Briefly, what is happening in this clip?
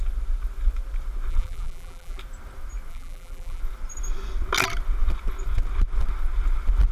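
Mountain bike rolling down a dirt trail: wind buffeting the microphone over the crunch of tyres on dirt and leaves.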